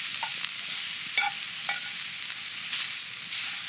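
Cut-up sausages sizzling steadily in a hot cast iron skillet over a campfire, with a few short sharp clicks.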